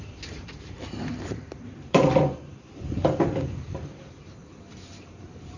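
Pickaxe props with pipe handles being handled and shifted on plywood, with two louder clattering knocks about two and three and a half seconds in.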